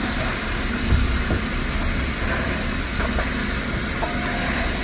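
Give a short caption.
Steady hiss of steam escaping from Southern Railway S15-class steam locomotive No. 825, with a few faint knocks.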